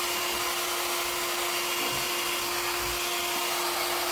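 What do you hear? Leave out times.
Handheld hair dryer running steadily, a constant motor hum under the rush of air, blowing wet acrylic pour paint across a canvas.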